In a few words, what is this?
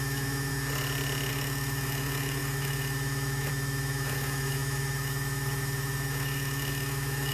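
key cutting machine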